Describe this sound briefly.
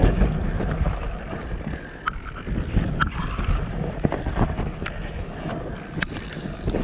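Mountain bike riding fast down a rooty dirt trail: steady rumble of wind on the microphone and tyres on dirt.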